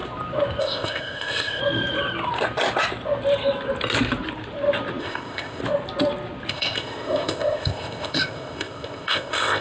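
Spoons and forks clinking against plates and bowls during a meal, in a series of sharp clicks. A rooster crows once in the background, about half a second in.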